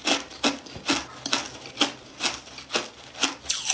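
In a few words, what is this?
ice chewing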